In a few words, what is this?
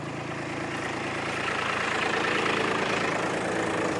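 tractor engine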